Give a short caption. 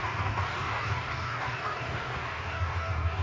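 Model Class 68 locomotive running on the layout, hauling the FNA-D nuclear flask wagon along the track with a steady low rumble and hiss.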